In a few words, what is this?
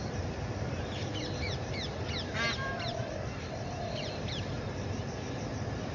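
parakeet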